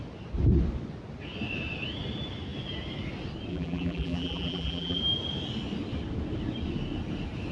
Sound effects > Objects / House appliances
Whistle from central heating radiator upper floor
Whistling sound of central heating radiator on the highest floor in the fall while opening the water with a key letting air out in the appartment building in Lithuania recorder with a mobile phone
autumn, boiling, city, Eastern, Europe, fall, fix, heating, high, house, household, industrial, khrushchevka, liquid, Lithuania, radiator, repair, season, steam, urban, water, whistle